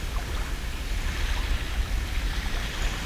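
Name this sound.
waves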